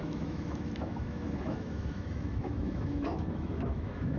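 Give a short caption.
Tracked excavator's diesel engine running steadily under load as it digs, with the bucket scooping and dumping soil. Sharp knocks and clanks of the bucket and falling clods come at intervals.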